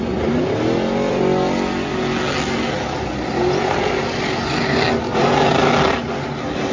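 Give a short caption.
Several pickup trucks' engines revving hard during burnouts and donuts. The engine pitch repeatedly climbs and falls over the steady hiss of spinning tyres, with occasional sharp cracks.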